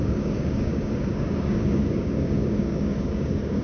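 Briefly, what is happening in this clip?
Gusty wind buffeting the microphone over the steady rumble of distant jet airliner engines, with a few sharp clicks along the way.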